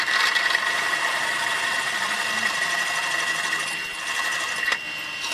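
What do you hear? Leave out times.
Drill press running at slow speed with a steady motor whine, its small drill bit cutting a pilot hole into a cast metal manifold.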